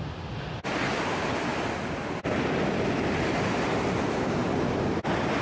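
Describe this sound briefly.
Ocean waves breaking and white water rushing, a dense steady noise with wind on the microphone. The level jumps abruptly at several points where the shots change.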